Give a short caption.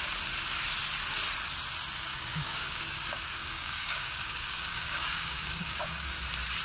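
Stir-fried noodles and vegetables sizzling steadily in a nonstick frying pan, with a few faint clicks and scrapes from a plastic spatula stirring them.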